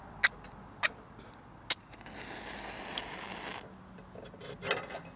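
A wooden match being struck: three sharp scratches, the third catching with a hiss of flame that lasts about a second and a half, then another brief scratch and flare near the end as the match is brought to the lantern's wick.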